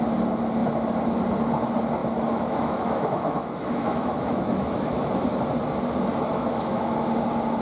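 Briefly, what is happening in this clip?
Interior of a Class 465 Networker electric multiple unit running at speed: continuous wheel-and-rail rumble with steady humming tones.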